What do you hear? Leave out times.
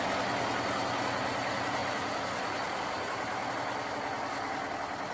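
MTZ-82 tractor's four-cylinder diesel engine running.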